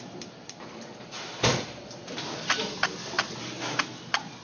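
Chef's knife chopping chives on a cutting board: sharp, even knocks of the blade on the board, about three a second, in the second half. A single loud thump comes a little over one and a half seconds in, just before the chopping starts.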